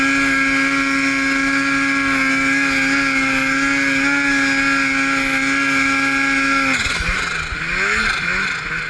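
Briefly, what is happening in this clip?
Snowmobile engine revving up with the pitch wavering as the throttle is worked.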